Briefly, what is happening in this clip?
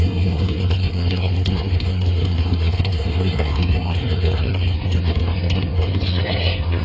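Car engines running at idle, a steady low rumble throughout, with indistinct voices mixed in.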